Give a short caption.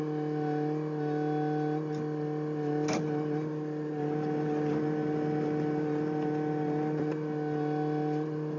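Kubota excavator running at a steady engine speed, a constant hum with no revving and no breaker hammering.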